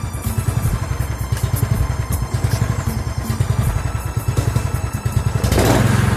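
Petrol walk-behind lawn mower engine running slowly with close, uneven firing pulses, then speeding up about five and a half seconds in and settling into a steady, even run.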